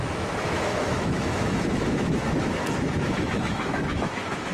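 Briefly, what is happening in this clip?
A long container freight train passing close by, its wagons' wheels running steadily over the rails.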